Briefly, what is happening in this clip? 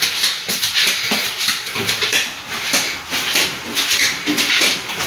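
Footsteps and rustling of people walking down the aisle inside a passenger rail car, a string of irregular light taps and scuffs.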